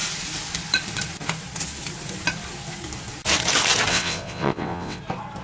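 Metal spatula clicking and scraping on a flat iron griddle (tawa) as fried egg is lifted off, over a faint sizzle. A few sharp ticks, then a louder scraping hiss for under a second about three and a half seconds in.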